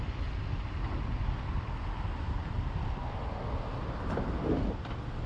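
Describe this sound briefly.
Traffic noise.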